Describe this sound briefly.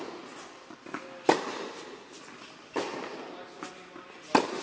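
Tennis ball struck back and forth by rackets in a groundstroke rally on an indoor court.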